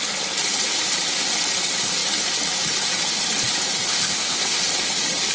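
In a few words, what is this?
churning water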